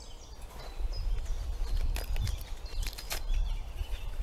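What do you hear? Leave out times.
Outdoor ambience: small birds chirping faintly over a low wind rumble, with a few sharp clicks.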